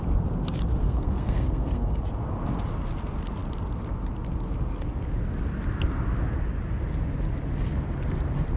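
A cat eating dry kibble from a steel dish, with small scattered crunches and clicks, over a steady low background rumble.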